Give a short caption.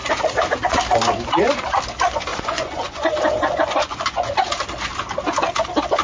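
Penned gamecocks clucking at feeding time, a run of many short, rapid clucks with scattered sharp clicks among them.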